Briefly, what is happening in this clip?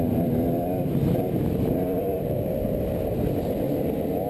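Motocross dirt bike engine revving hard, its pitch rising and falling over and over with the throttle through turns and straights, picked up by a helmet-mounted camera on the rider.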